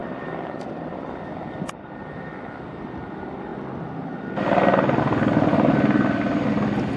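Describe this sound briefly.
Aérospatiale AS355F2 TwinStar helicopter with its twin Allison 250 turboshafts, hovering and manoeuvring: a steady high turbine whine over the rotor noise, which swells and fades as it moves.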